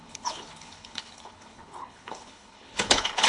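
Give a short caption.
Front door being opened and shut: handle and latch clicks with some rustling.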